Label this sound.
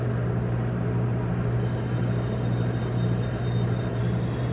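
aerosol can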